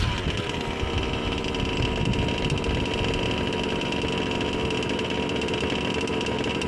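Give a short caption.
Small two-stroke petrol engine of a Losi 5ive-T large-scale RC truck revving up and down in quick bursts.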